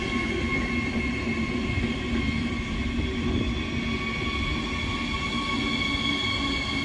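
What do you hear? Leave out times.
Siemens Desiro HC electric multiple unit (class 462) pulling into the platform, growing louder as it approaches.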